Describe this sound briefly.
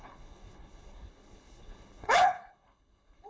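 Dog barking.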